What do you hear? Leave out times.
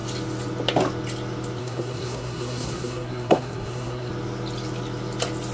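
Water dripping and splashing back into a small washing-machine tub as wet clothes are wrung out by hand, with scattered small splashes throughout. A steady low hum runs underneath.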